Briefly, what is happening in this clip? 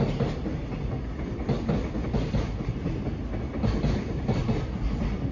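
Container freight train of a DD200 diesel locomotive and Koki container wagons rolling past, a steady rumble with wheels clacking over rail joints.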